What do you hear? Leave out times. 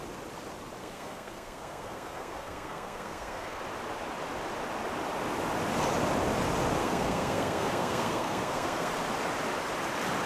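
Small waves breaking and running up a rocky, pebbly shore, the surf swelling and fading in slow surges.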